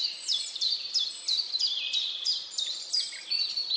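A songbird singing a quick run of high chirps, each sliding downward in pitch, about four a second; it starts suddenly.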